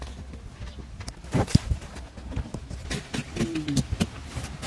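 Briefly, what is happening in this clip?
Hand digging and soil work.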